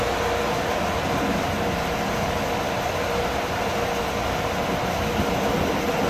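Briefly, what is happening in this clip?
Steady mechanical drone of a ship under way, a low rumble with a constant hum in it from the vessel's engines and machinery.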